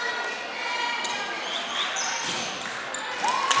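A basketball bouncing a few times on the gym floor in a quiet, echoing gymnasium: a player's dribbles at the free-throw line before the shot. A faint steady tone comes in near the end.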